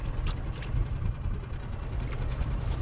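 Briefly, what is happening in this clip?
Steady low rumble of a small boat idling at sea, with wind on the microphone and a few light ticks and splashes of water.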